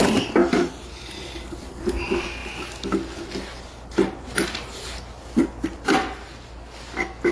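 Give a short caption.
Cardboard rustling and crinkling as a small metal box is pulled out of a carton and handled, with several sharp knocks and clunks.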